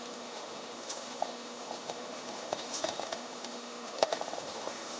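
Wooden chopsticks stirring beaten egg in a small frying pan over high heat on a gas burner: faint sizzling, with scattered taps of the chopsticks against the pan.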